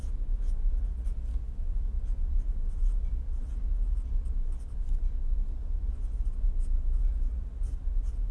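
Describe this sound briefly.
Marker pen writing on paper: a run of short strokes and small taps of the nib as figures are written. Under it is a steady low hum.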